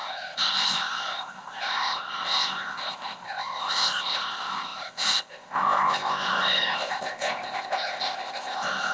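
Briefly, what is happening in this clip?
A large flock of geese honking in a dense, continuous chorus.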